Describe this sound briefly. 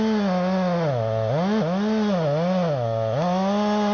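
Chainsaw cutting into the trunk of an apple tree for the felling notch, its engine pitch sagging under load and rising again over and over.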